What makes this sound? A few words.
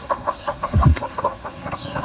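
chicken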